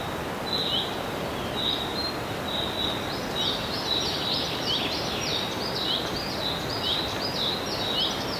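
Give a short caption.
Forest ambience of birds chirping.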